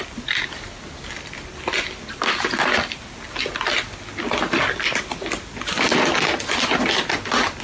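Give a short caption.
Plastic mailer bag rustling and crinkling in irregular bursts as small product boxes are pulled out of it and handled.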